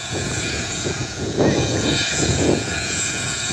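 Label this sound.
steam locomotive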